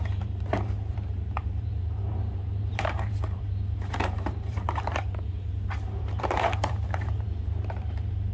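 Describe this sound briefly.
Packaging being handled and unwrapped.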